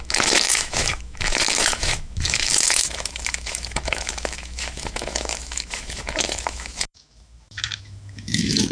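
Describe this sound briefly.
Slime being worked by hand. First many small crunchy clicks as a fluffy slime packed with marshmallow and bead toppings is poked.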